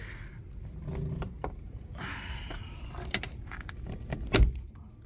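Gloved hands handling the door's wiring harness and plastic plug connectors. There are a few sharp plastic clicks and knocks, the loudest about four and a half seconds in, with rubbing and rustling between them.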